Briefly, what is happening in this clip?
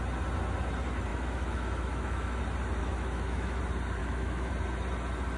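The power-folding grain tank covers of a John Deere T660 Hillmaster combine opening: a loud, steady machine hum with a constant low drone.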